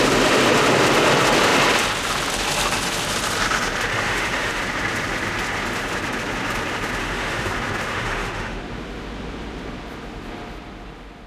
This is the sound of a car going through an automated carwash. Recorded with a Zoom H6 and it's X/Y module from the passenger's side.
cars, city